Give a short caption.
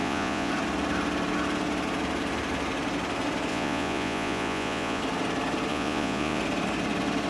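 A 2014 Chevrolet Silverado 1500's V6 engine idling steadily.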